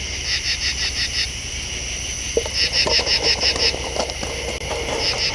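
Night insects calling: a rapid pulsed trill about a second long, repeating every two seconds or so, over a steady high-pitched insect chorus.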